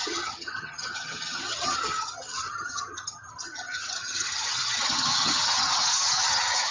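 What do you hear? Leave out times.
Electric model train running on metal track.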